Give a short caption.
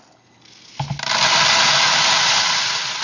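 Dry soybeans scooped from a sack and poured into containers: several bursts of a hissing rush as the beans cascade.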